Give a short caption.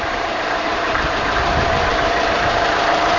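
A motor vehicle's engine running with a steady hum amid street noise.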